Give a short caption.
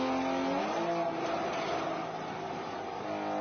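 Porsche Cayman 981's flat-six engine with an Armytrix valvetronic exhaust, running full-throttle pulls on a chassis dyno.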